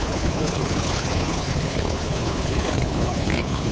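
Several ATV and dirt-bike engines running together in a moving group ride, heard from the rider's own quad, with wind on the camera microphone.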